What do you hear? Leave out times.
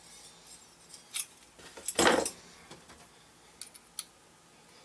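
Small metallic clicks of hand tools being handled and worked on copper refrigerant tubing.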